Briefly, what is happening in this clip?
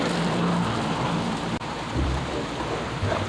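Motor of a small fishing boat running at speed under a steady rush of wind and water.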